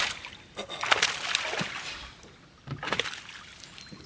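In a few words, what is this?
water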